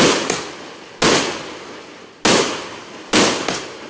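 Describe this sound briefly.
Klasek Pyrotechnology 2020 204-shot firework cake firing its 20, 25 and 30 mm tubes.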